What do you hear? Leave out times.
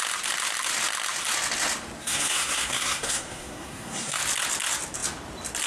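Many camera shutters clicking in rapid bursts.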